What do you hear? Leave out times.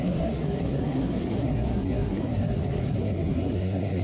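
Engine and propeller noise of a single-engine high-wing light aircraft, heard inside the cabin during the climb: a loud, steady drone with a low hum.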